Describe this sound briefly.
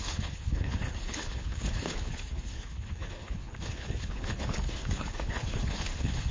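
Mountain bike rolling fast down a trail covered in dry leaves: tyres crunching through the leaves and the bike rattling and knocking over bumps in quick, irregular clicks, over a steady low rumble of wind on the microphone.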